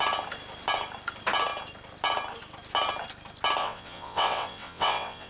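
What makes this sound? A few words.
bell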